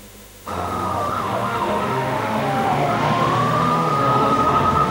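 Several police car sirens cut in abruptly about a second in. A rapid warbling yelp runs over a slower wail that sweeps down, then rises again and holds, with a low vehicle rumble beneath.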